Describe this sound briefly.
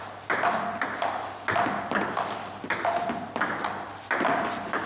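Table tennis rally.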